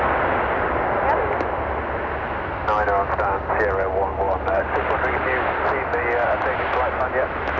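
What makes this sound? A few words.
turboprop aircraft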